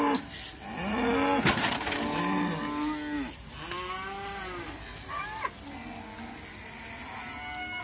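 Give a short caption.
Cattle mooing over and over, short arching calls coming in quick succession.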